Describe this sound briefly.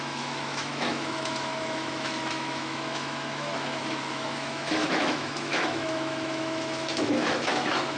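Hitachi hydraulic excavator running steadily, a constant engine hum with a whine that shifts a little in pitch as the arm moves.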